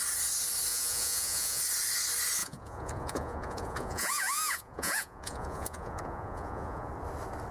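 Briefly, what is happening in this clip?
Mini air ratchet run in about five short bursts, driving in the starter's mounting bolts.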